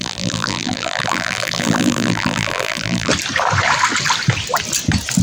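Water splashing and trickling, with a few short knocks or splashes toward the end.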